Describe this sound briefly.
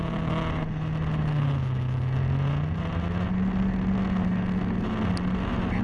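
Snowmobile engine running hard under load, its pitch rising and falling as the throttle changes.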